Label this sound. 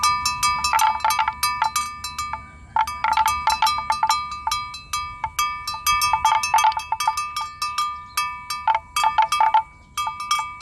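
bell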